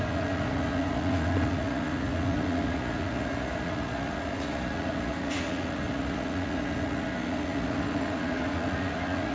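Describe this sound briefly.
Steady electrical hum of industrial switchgear and drives.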